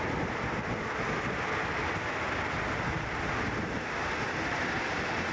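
Steady wind buffeting the microphone on a ferry's open deck, over a continuous rumble and hiss from the ship's machinery.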